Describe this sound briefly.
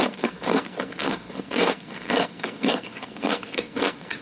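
Chewing and crunching a thick milk chocolate bar with Oreo cookie filling, close to a clip-on microphone.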